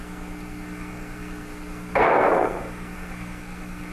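Apollo air-to-ground radio channel between transmissions: a steady hum of several held tones, with one short hiss-like burst of static about two seconds in.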